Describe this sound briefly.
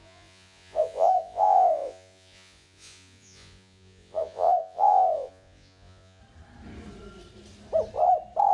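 Spotted dove (terkukur) cooing.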